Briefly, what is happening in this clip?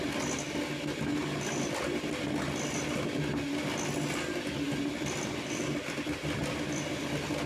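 Electric hand mixer running steadily with its beaters whisking buttercream frosting (butter and powdered sugar) in a glass bowl.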